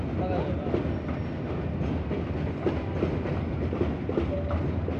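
Meter-gauge passenger coaches of the Upakul Express rolling slowly over the rails: a steady rumble with a clickety-clack of wheels over rail joints and short squeaks now and then.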